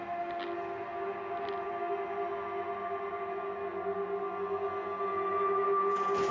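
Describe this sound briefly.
Commuter train running, heard from inside the passenger car.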